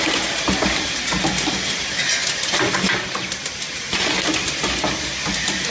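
Plastic cup counting and packing machine running: a steady low hum with clusters of sharp clicks and clattering every second or two as stacks of clear plastic cups are moved along the channels.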